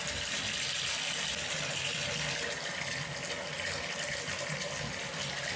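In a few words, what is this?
bath faucet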